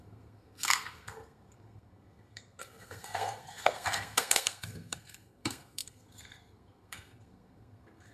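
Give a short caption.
Scrap circuit boards and parts being rummaged through in a plastic tub, rattling and clattering in several short bursts.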